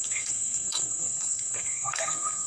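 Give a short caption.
Insects trilling in a steady high-pitched drone.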